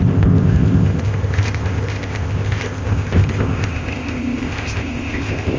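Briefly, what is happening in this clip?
A Toei 5500 series electric train running at speed, heard from inside the car as a steady low rumble.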